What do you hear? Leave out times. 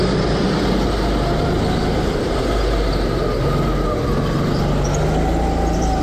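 Go-kart engine running under the driver, its pitch rising and falling again and again as the kart speeds up on the straights and slows for the corners, with a steady rumble and rush of air behind it.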